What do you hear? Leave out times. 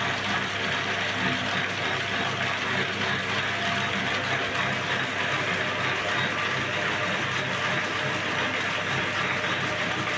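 Cord-braiding machine running steadily: a continuous mechanical whirr and clatter from its gear-driven carriers and take-up rollers, over a steady low motor hum.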